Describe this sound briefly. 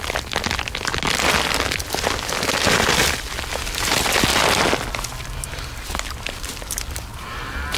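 Gloved hands rustling through dry Jerusalem artichoke stalks and tearing a clump of roots and tubers out of the soil, with scattered snaps and crackles.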